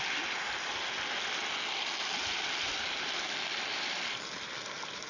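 Pheasant and sliced peppers sizzling in a hot cast-iron skillet as sweet and sour sauce is poured over them; the sizzle eases slightly about two-thirds of the way through.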